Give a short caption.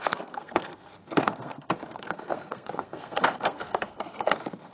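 Clear plastic blister packaging and its cardboard backing card being pulled apart and handled, crinkling and crackling in irregular snaps and rustles.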